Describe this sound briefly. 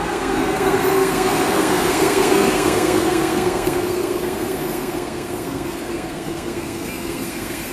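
Intercity passenger train, an electric locomotive hauling coaches, running past a platform in an underground station.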